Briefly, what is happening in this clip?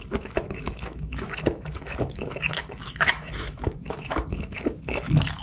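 A person eating dakgalbi, Korean spicy stir-fried chicken, close-miked: chewing and biting, with many irregular sharp mouth clicks, over a faint steady low hum.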